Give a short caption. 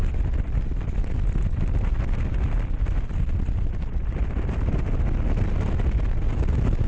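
Strong wind buffeting the camera's microphone, a loud, continuous low rumble that overloads the recording.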